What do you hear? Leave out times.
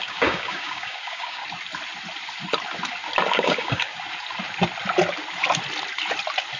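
Shallow stream running over rocks, with spells of irregular splashing and sharp knocks as people wade through the water searching for crabs.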